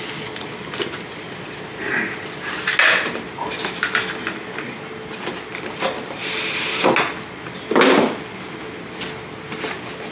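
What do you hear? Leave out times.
Cardboard graphics-card packaging being handled.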